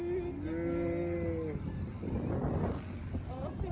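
People on a fairground ride letting out long, drawn-out yells: one held cry at the start, then two voices together at different pitches for about a second, followed by a rush of noise.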